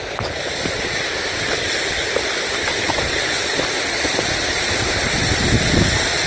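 Steady rush of running water, with a low wind rumble on the microphone and a single sharp click about half a second in.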